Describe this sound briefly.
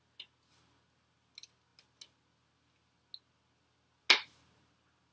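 Scattered soft clicks and taps of hands meeting and brushing during sign language.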